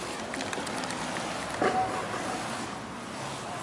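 Outdoor vehicle and traffic noise, with a few light clicks and a brief squeak about two seconds in.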